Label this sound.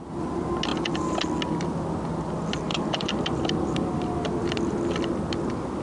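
fishing reel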